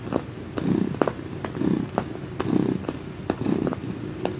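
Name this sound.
cat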